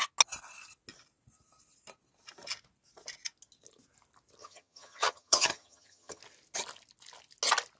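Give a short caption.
Hands mixing chicken wings with a thick sauce in a metal bowl: irregular wet squelching and smacking sounds.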